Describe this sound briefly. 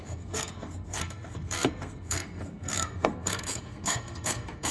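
Small hand ratchet and socket turning a bolt in short back-and-forth strokes.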